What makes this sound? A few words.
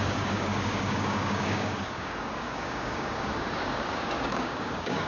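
car engine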